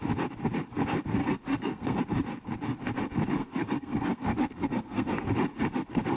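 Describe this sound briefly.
Handling noise from a handheld action camera carried at a run: a continuous rough rumble of the hand rubbing and jolting the camera body, with dense, irregular knocks from the footfalls.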